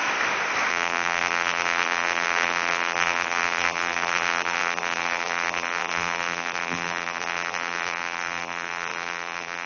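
A large audience applauding steadily, the clapping dying down toward the end.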